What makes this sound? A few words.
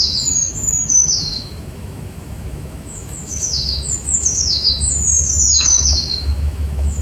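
bird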